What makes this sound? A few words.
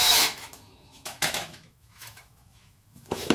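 electric screwdriver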